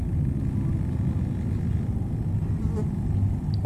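Low, steady engine rumble of a passing ship.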